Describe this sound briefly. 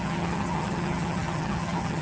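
Combine harvester running while parked, its engine and threshing works going steadily with a low hum, as straw is thrown out of the open rear hood.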